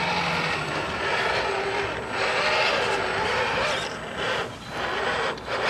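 Electric motor and gearbox of a scale RC crawler truck whining as it is driven over the off-road course, the pitch rising and falling with the throttle.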